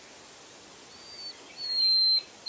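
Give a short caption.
Common nightingale singing: a run of repeated notes that speed up and grow louder into a fast rattle, a few scattered single clicks.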